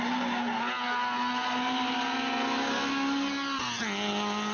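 Hatchback race car's engine at high revs going by at full throttle, its note rising slightly, then dropping sharply just before four seconds in as it shifts up a gear and pulls on.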